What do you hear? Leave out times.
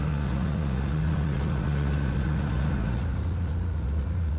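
ATV engine running steadily while riding.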